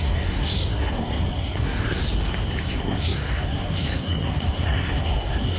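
Birds chirping in short calls about once a second, over a steady high-pitched whine and a low background rumble.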